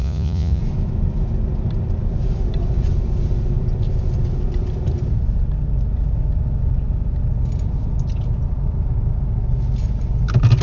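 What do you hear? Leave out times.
Low, steady rumble of a four-wheel drive heard from inside its cabin as it drives slowly onto a vehicle barge's ramp and deck.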